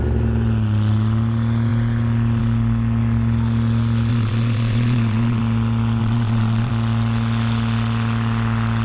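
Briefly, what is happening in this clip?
Pulling tractor's engine at full throttle through a pull.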